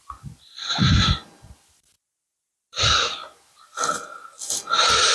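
A man breathing out heavily into a close microphone several times, the last and longest a loud sigh near the end.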